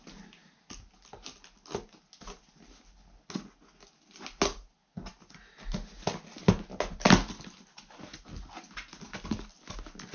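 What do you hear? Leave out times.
A cardboard shipping box being opened by hand: packing tape peeled and torn, cardboard flaps handled with sharp crackles and knocks.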